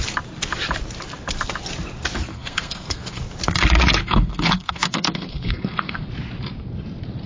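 A tree climber moving on the trunk: a steady patter of small clicks, knocks and scrapes from gear and hands against bark, with a louder bout of knocks and bumping about halfway through.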